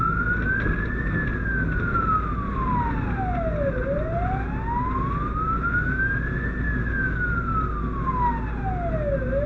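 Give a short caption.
Fire engine's wail siren heard from inside the cab.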